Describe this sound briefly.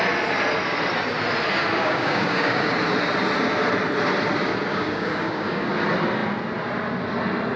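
A formation of military jets passing overhead.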